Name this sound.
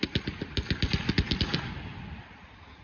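firework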